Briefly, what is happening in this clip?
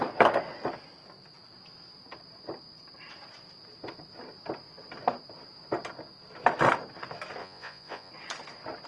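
Steel parts of a 330 conibear body-grip trap and its springs clinking, knocking and scraping on a wooden workbench as they are handled, in irregular sharp clicks with quieter gaps between.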